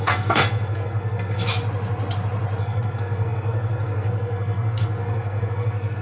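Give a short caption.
Metal tongs clinking against a white pot while enoki mushrooms are stirred into boiling soup.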